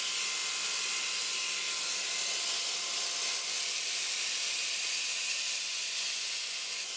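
Belt grinder running with its abrasive belt over a contact wheel, grinding the hollow bevel of a steel knife blade: a steady grinding hiss over the machine's hum.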